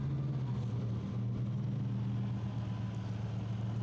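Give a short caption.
BMW M5 E60's V10 with an Eisenmann race exhaust running at low revs as the car rolls slowly off, a loud, steady low exhaust note.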